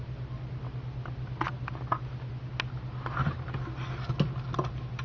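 Vivarium plants rustling and brushing against the camera: scattered light clicks, taps and crackles starting about a second in, over a steady low hum.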